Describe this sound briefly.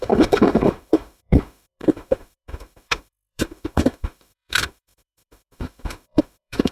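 Irregular clicks, taps and knocks of hand wiring work: a screwdriver, wires and plastic contactors being handled and set down on a bench, with a brief rustle of handling now and then.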